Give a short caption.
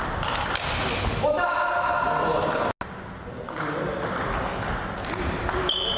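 Table tennis balls clicking off bats and tables in quick, irregular strokes, with rallies going on at more than one table in a hall.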